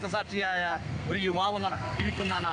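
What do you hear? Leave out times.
A man speaking Malayalam.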